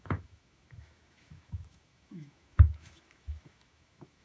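Scattered light knocks and taps as cats paw and nose at an upturned plastic colander on carpet, with one louder thump nearly three seconds in.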